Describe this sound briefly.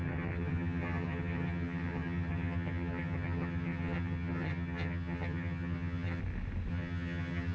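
Polaris RZR XP 1000 side-by-side driving along a dirt and gravel track: its parallel-twin engine runs steadily under a heavy rumble from the tyres and chassis, with wind on the microphone and scattered sharp knocks from bumps and gravel.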